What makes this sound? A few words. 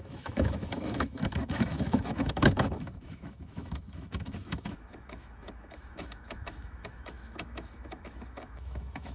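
plastic trim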